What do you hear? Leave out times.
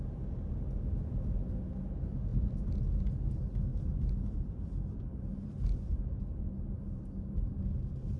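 A car driving at a steady pace, with low engine and road rumble throughout.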